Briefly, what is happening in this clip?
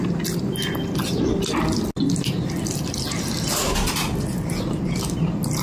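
Close-up eating sounds: wet chewing of rice and curry with many small sharp mouth clicks and smacks, scattered irregularly, over a steady low hum. There are soft squishes from fingers mixing rice and curry on a metal plate.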